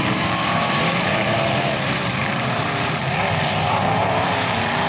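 Many demolition derby cars' engines revving together on the dirt as the heat starts: a loud, steady din with pitches rising and falling.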